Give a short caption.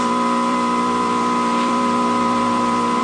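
Steady electrical hum and buzz from the 1960s Canadian Marconi portable vacuum-tube TV's speaker: many held tones at once, with no program sound. It is the hum the set is known to have, a sign of noise getting into its audio.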